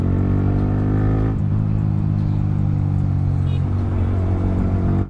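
Yamaha R15M motorcycle's single-cylinder engine pulling under acceleration at road speed. The note falls at a gearshift about a second in, then holds steady. The sound drops out briefly just before the end.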